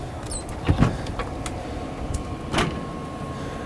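Motorhome entry door latch clicking open, then the HWH hydraulic triple entry step unfolding: a few soft clunks and, in the second half, a faint steady motor tone.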